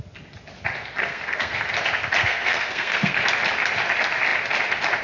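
Audience applauding, building up about a second in and continuing steadily.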